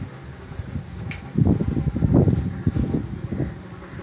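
Low, irregular rumbling buffeting on the camera microphone, swelling in the middle for about two seconds, with a faint click just before.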